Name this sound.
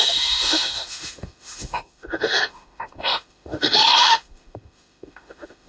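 goat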